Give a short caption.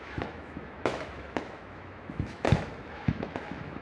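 New Year's fireworks and firecrackers going off around the neighbourhood.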